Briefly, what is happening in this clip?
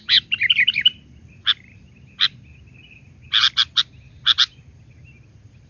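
Sooty-headed bulbul (kutilang) calling vigorously: short sharp chirps in quick groups of two or three.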